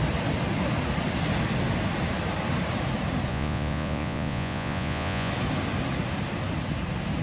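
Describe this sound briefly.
Ocean surf breaking and washing over a pebble beach, a steady rush of noise, with wind buffeting the microphone.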